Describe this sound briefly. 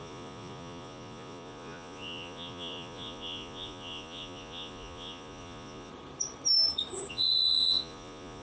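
Yellow-browed sparrow singing.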